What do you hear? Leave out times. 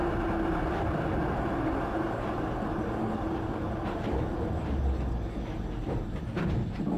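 Braunschweig EGT6 tram running on its track, heard from the driver's cab as a steady rolling and motor noise.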